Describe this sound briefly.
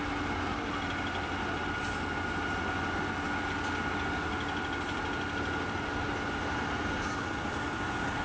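Heavy diesel road-paving machinery running steadily.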